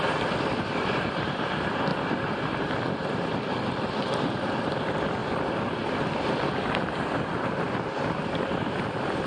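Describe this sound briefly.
Steady rush of wind over the microphone during a bicycle ride in the rain.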